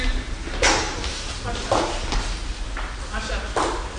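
About five scattered sharp knocks and taps spread over a few seconds.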